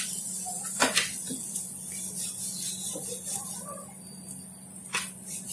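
Wooden rolling pin rolling out chapati dough on a marble board: faint rubbing with a couple of light knocks, over a steady low hum.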